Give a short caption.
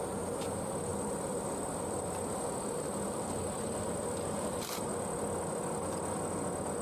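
Steady, high-pitched drone of summer insects.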